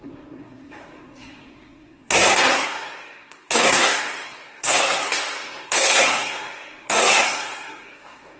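Five single pistol shots, loud and sharp, about one a second, each with an echo that dies away over most of a second.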